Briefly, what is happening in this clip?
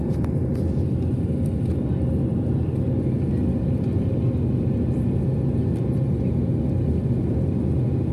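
Steady roar of a Boeing 737-700 in flight, heard from a window seat in the cabin: the CFM56-7B turbofans and rushing airflow make a deep, even rumble with a faint hum over it.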